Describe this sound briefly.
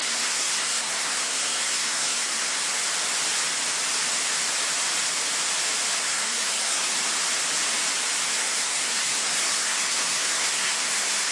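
Waterfall: a steady, loud rush of falling water, mostly hiss with little low rumble.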